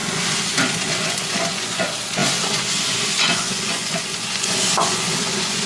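Thick tomahawk steaks sizzling on the grate of a ceramic grill running at about 650 degrees, as tongs turn them for cross-hatch marks. A steady hiss of searing meat and fat, with a few short sharp clicks as the steaks are moved.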